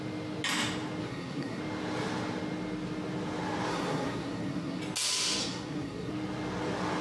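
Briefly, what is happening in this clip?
Steel table knives clacking against metal as a robot arm's electromagnet picks them up and drops them into a steel cutlery holder.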